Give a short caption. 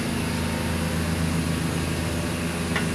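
A steady low mechanical hum, like a motor or engine running.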